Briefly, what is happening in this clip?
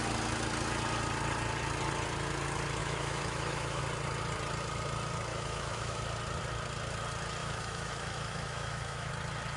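Tulip-topping machine running steadily as it works along the rows, cutting off the flower heads.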